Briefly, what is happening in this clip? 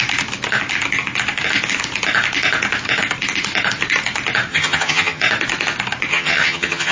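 Typing on a KBD75v2 mechanical keyboard with Zealios tactile switches, an aluminium plate and Durock stabilisers: a dense, fast run of key clacks.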